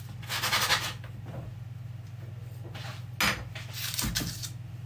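Cut-out gingerbread dough shapes being handled on a floured worktop and baking tray: a scraping rustle about half a second in, a sharp clack a little past three seconds in, then more rustling, over a steady low hum.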